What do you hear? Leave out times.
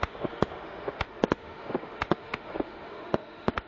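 Aerial fireworks shells bursting in rapid succession.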